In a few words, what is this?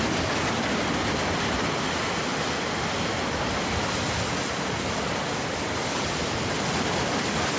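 sea waves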